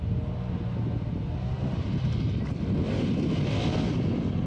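Polaris RZR Pro XP side-by-side's engine running under throttle on the dirt track, growing steadily louder as it approaches, with wind buffeting the microphone.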